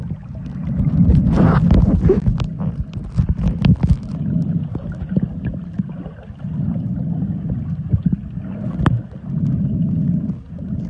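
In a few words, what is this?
underwater water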